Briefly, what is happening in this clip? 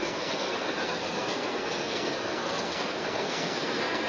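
Conrail freight train passing at speed: the steady noise of its boxcars' steel wheels running on the rails, with faint clacks over the rail joints.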